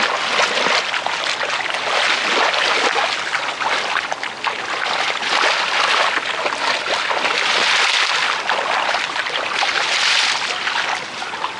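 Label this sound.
water splashing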